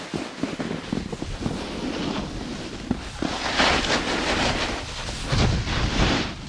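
Wind rushing over the microphone while a Capita Spring Break Slush Slasher snowboard scrapes its edge over packed snow through carved turns. The rush swells about three and a half seconds in and is loudest around five and a half seconds in.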